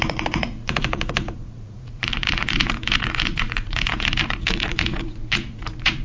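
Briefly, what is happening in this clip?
Typing on a Zoom65 custom mechanical keyboard with lubed Durock POM linear switches and GMK Redacted doubleshot ABS keycaps, fully foamed (case, PCB, plate and PE foam) to damp the sound.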